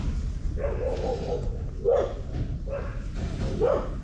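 Pit bull puppies making several short, soft vocal sounds while they lie together chewing a cord, the loudest about two seconds in.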